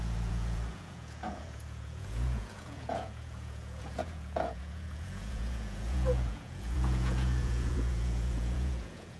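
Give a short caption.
Jeep Wrangler TJ's 4.0-litre straight-six engine working at low speed over boulders, swelling and falling back again and again with throttle blips.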